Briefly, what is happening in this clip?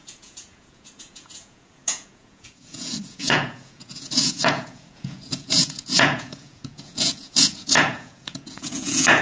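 Knife cutting raw potato on a wooden board.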